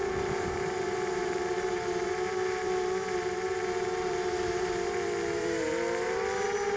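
FPV multirotor drone's motors and propellers whining in flight, heard loud from the onboard camera: a cluster of close, slightly wavering pitches that bends up and down briefly about five and a half seconds in.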